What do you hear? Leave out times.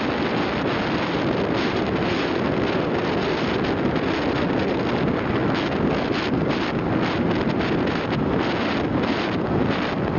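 Steady rush of airflow over a camera riding on a Skysurfer RC foam plane in flight, blended with the drone of the plane's electric motor and propeller.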